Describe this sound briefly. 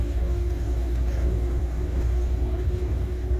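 International semi truck's MaxxForce 13 diesel engine running while the truck drives, heard from inside the cab as a steady low rumble with a steady hum above it.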